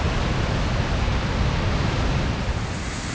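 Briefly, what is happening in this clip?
Ocean surf breaking on a rocky shore.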